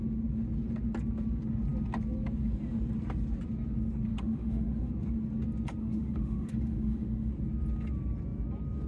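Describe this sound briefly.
Steady low drone of an Airbus A320 cabin parked at the gate, the air-conditioning running, with scattered sharp clicks and knocks.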